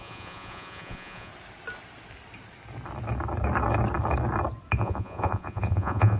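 Stone pestle grinding garlic and whole spices in a volcanic-stone molcajete. After a faint steady hiss, a rough grinding scrape starts about two and a half seconds in, then breaks into a run of quick scraping, knocking strokes.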